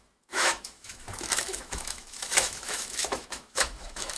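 A cardboard trading-card hobby box being torn open by hand: a sharp rip about half a second in, then irregular tearing and crinkling of cardboard and wrapping.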